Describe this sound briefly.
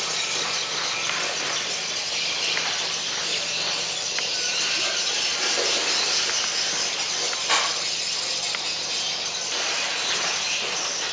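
Outdoor ambience dominated by a steady, high-pitched chorus of insects, with a few sharp clicks scattered through.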